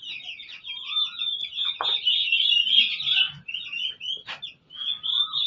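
A flock of two-month-old turkey poults peeping, many high-pitched calls overlapping without a break. A couple of short knocks sound about two seconds in and again around four and a half seconds.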